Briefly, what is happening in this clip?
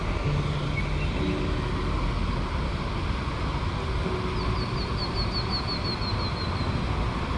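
Steady low rumble of wind buffeting the microphone.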